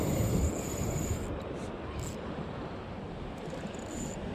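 Wind and surf noise on the microphone, with the high-pitched whirr of a Shimano Stradic spinning reel under load from a fish on the bent rod: one spell of about two seconds near the start and a shorter one about three and a half seconds in.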